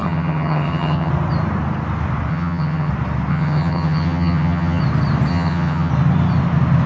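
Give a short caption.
Birds chirping in many short, high, repeated notes over a steady low drone.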